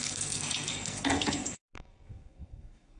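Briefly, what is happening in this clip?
An egg frying in hot oil in a pan, a dense crackling sizzle.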